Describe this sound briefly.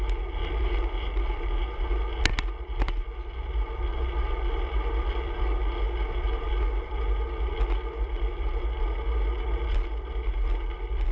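Steady rumble and rush of a road bicycle riding in city traffic, heard from a camera on the handlebars: wind on the microphone, tyre and road noise, and nearby car traffic. A few sharp clicks or knocks cut through at irregular moments, typical of the bike and camera mount jolting over bumps in the road.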